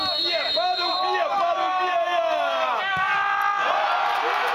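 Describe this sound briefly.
Several men's voices shouting over one another.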